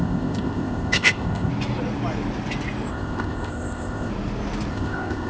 Outside Bodega, Corner of Rockaway Avenue & Sumpter Street, Ocean Hill, Brooklyn, NY, USA - B.E.E.S. - MaD Community Exploration Soundwalk 1
Anthrophonic soundscape outside corner bodega, near the oldest school public school building in Brooklyn, NY, which houses the new Brooklyn Environmental Exploration School. Captured during a Making a Difference workshop, facilitated by Community Works, which models tools for connecting students to communities. 6 minutes, 12 sec. Metallic sound at 115 sec. in is the door of the bodega.